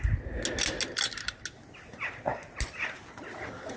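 Sharp metallic clicks and clinks of climbing rope-rigging hardware (carabiners and a pulley block) being handled while a rope pulley system is set up. There is a cluster of clicks about a second in and a single click near three seconds.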